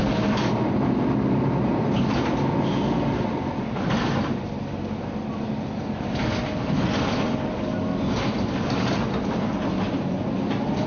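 Mercedes-Benz Citaro city bus's diesel engine idling steadily while the bus stands at a stop, with a few short hisses over the engine sound.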